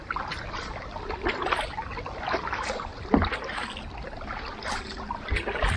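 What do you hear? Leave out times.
Kayak paddle strokes.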